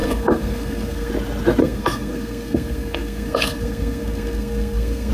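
Spoon stirring a sticky sardine, cabbage and flour mixture in a ceramic bowl: a few soft, scattered clicks and short scrapes against the bowl.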